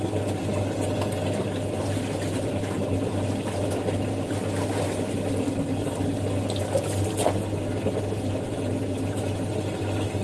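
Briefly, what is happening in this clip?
Wet clothes being lifted, squeezed and dunked in a plastic tub of rinse water.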